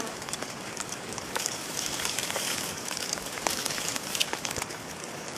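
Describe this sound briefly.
Cape pangolin (Temminck's ground pangolin) foraging on the ground: scattered small crackles and scratches in leaf litter and soil over a faint high hiss.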